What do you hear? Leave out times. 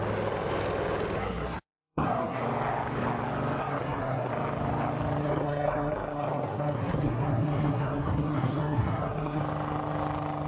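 Pair of display helicopters flying overhead: a continuous rotor and turbine drone with steady low tones and higher tones that slowly slide in pitch as the aircraft move.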